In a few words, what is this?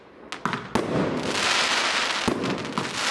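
fireworks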